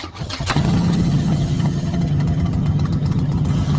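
A Harley-Davidson Sportster 1200's air-cooled V-twin starting. It cranks with a few knocks for under a second, catches about three-quarters of a second in, and then runs steadily with a deep rumble.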